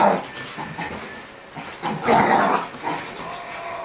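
Shih tzu puppy making short play noises in a hyper fit, with two louder bursts: one at the start and one about two seconds in.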